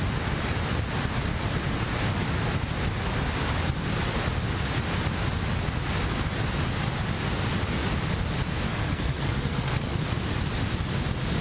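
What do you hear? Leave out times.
Steady rush of airflow over a wing-mounted camera on a glider in flight, a deep, even rumble of wind buffeting the microphone.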